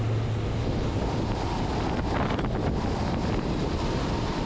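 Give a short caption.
MAN LE 280 B 4x4 truck's diesel engine running as it drives along a gravel road, heard from the cab roof with wind buffeting the microphone and tyre rumble underneath.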